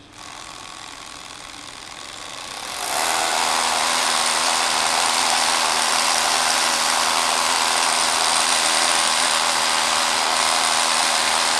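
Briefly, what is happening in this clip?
Cordless Bosch rotary hammer drilling a hole in the wall for an anchor bolt.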